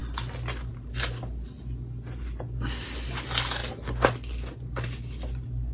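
A paper DVD insert and plastic DVD case being handled: light rustling and crinkling of paper with a few short, sharp rustles and taps, the loudest near the middle.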